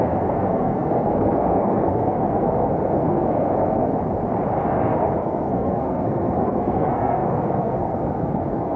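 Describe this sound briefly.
Wind rushing over and buffeting the microphone of a paraglider pilot's harness-mounted camera in flight: a steady, deep rushing noise that swells and eases a little.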